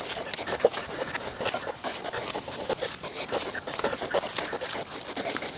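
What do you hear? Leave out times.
Continuous close rustling and crackling of garden foliage and stems being handled and pulled.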